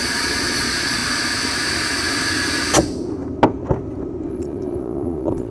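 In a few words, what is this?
air inflator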